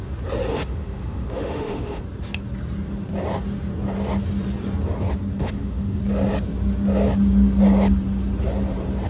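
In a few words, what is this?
pencil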